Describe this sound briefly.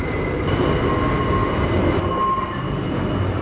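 Freight train wagons rolling past with a steady rumble.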